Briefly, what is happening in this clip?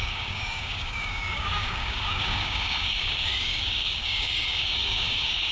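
Wind rushing over the microphone in paraglider flight, a steady low rumble with hiss that swells and fades in gusts. Faint short beeps and rising chirps come and go through it, like a flight variometer signalling changes in climb and sink.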